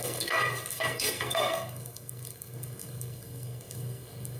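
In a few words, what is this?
frying onions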